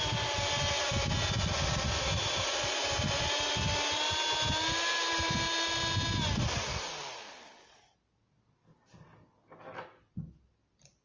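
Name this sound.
oscillating multi-tool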